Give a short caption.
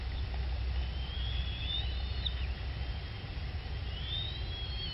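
Short, high bird chirps and twittering calls scattered throughout, over a steady low rumble.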